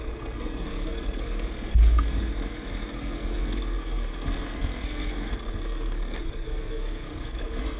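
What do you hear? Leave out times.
Enduro dirt bike's engine running at low, uneven revs, rising and falling with the throttle over rough ground, heard from the rider's helmet with wind rumbling on the microphone.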